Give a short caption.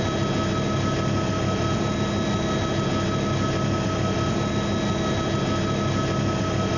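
Cabin noise of a Eurocopter AS350 helicopter in flight: its Turbomeca Arriel turbine and rotor give a steady rush with several steady whining tones, unchanging throughout.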